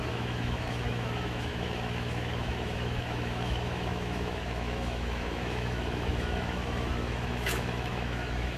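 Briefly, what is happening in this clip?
Electric fan running steadily: an even rush of moving air over a low, constant motor hum.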